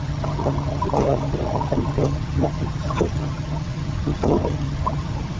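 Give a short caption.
Small fishing boat on open water: short, irregular slaps of water against the hull over a steady low rumble, with a few sharp knocks.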